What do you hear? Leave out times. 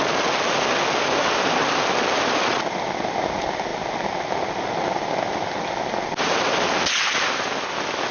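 Steady, heavy rain.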